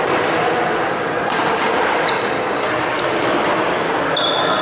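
Badminton rally: rackets striking the shuttlecock as sharp clicks, the loudest about one and a half seconds in, with short high squeaks of court shoes on the hall floor. Background voices echo in the large hall.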